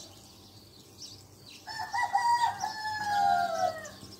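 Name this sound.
rooster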